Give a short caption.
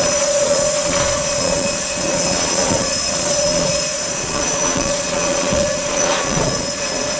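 A small motor running steadily, giving a constant whine over a hiss.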